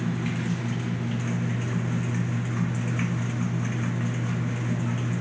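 Steady low electric hum of a running laundry machine, with a faint hiss over it.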